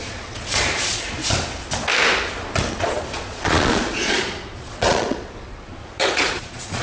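Bodies landing on judo mats during repeated sumi-gaeshi sacrifice throws: several sharp thuds and slaps, roughly one every second or so.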